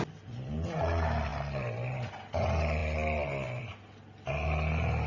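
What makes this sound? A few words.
dog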